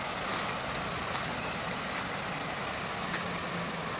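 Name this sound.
van in floodwater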